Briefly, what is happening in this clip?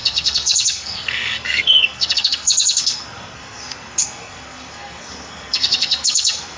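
Caged black-and-white pet songbird singing in several bursts: fast, high trills of rapidly repeated notes mixed with lower whistled slurs.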